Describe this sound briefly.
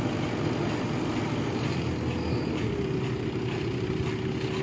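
Pressure washer running with a steady motor hum, its high-pressure water jet hissing loudly against the forklift's metal in two stretches.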